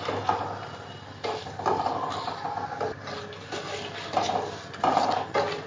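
Slotted spatula stirring spices in hot mustard oil in a non-stick wok, scraping and tapping against the pan in irregular strokes.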